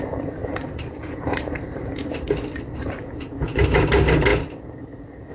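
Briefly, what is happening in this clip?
Spatula stirring a simmering pot of lentils and pasta: soft clicks and light bubbling.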